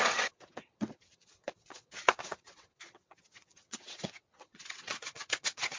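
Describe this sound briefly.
Brushing and scraping of termite debris on a tiled floor along a wall, in several noisy bursts with scattered clicks and knocks between them.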